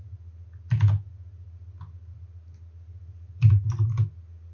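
Keys struck on a computer keyboard, typing in a six-digit code: a keystroke or two about a second in, then a quick run of three or four strokes near the end.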